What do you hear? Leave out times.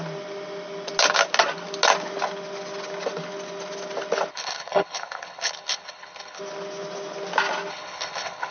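Pencil scratching on grey card as it is handled, with scattered sharp taps and knocks.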